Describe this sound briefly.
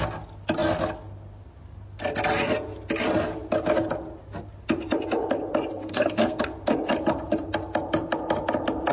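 Thick freezer frost being scraped off the inside walls of a freezer.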